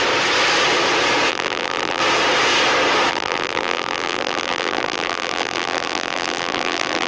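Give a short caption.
Harrier jump jet's Rolls-Royce Pegasus turbofan running in a hover, a steady, loud jet noise with a whine of several held tones.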